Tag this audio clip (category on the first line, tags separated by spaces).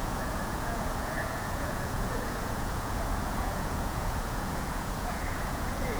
Soundscapes > Nature
alice-holt-forest weather-data soundscape data-to-sound natural-soundscape artistic-intervention Dendrophone sound-installation phenological-recording field-recording modified-soundscape